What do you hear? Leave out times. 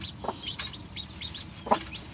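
Newly hatched chicks peeping in short, high, falling chirps, with the broody mother hen clucking low among them.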